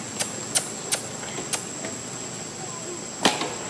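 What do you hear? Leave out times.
A few sharp crackles and snaps of dry leaves and twigs as long-tailed macaques move over leaf-strewn ground.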